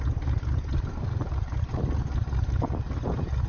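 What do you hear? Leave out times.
Motorcycle engine running at low revs as the bike rides downhill over a rocky dirt trail, under a heavy low rumble of wind on the microphone. Occasional knocks come from the bike jolting over the rough ground.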